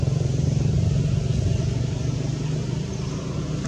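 A motor engine running steadily with a low hum. A faint click sounds near the end.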